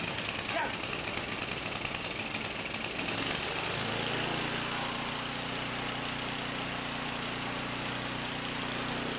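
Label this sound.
snowblower engine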